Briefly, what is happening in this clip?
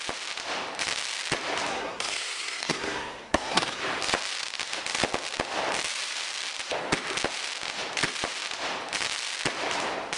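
Fireworks crackling and popping without pause.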